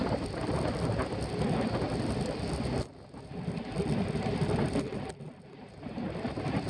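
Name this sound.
wind noise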